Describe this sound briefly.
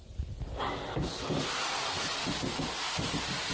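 Carpet-cleaning extraction wand with a hard-floor tile head working over a tile floor: a loud, steady rushing hiss of suction and spray.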